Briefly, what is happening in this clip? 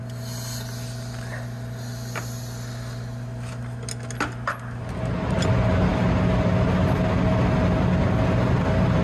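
A low hum with a couple of sharp clicks.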